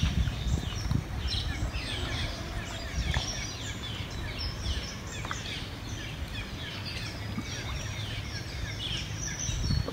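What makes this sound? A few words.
bird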